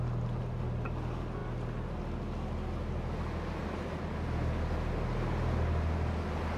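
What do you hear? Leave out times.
Canal tour boat's engine running with a steady low hum, over a wash of water and wind noise.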